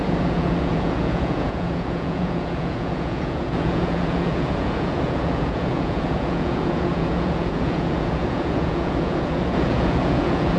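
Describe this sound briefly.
The New Camellia ferry's engines and funnel exhaust humming steadily, with wind on the microphone on the open deck.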